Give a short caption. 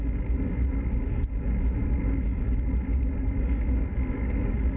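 Steady low rumble of wind and road noise on a handlebar-mounted action camera as a road bike rolls along asphalt.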